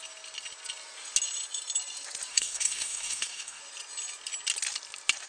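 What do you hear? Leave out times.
Scattered clicks, clinks and light scrapes of gloved hands working over a bare Honda CRF300L steel motorcycle frame and wiping it down with a rag.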